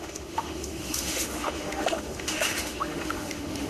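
Lake water lapping and trickling around a soaked plush toy floating in the shallows, with a few small splashes about one, two and two and a half seconds in.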